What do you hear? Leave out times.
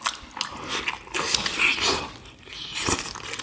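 Close-miked eating sounds: chewing and biting into a samgyetang meal, with many short, sharp smacks and clicks and a few louder brief mouth sounds.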